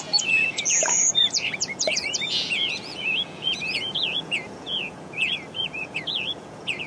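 Birds chirping: many quick, overlapping chirps and whistles, gradually fading toward the end.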